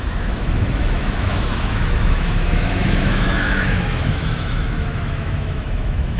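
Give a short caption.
Road traffic passing close by.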